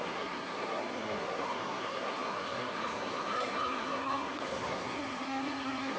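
Steady running noise from a mobile crane working beside the building. A faint tone rises and then falls once through the middle, and a low steady hum comes in after about a second.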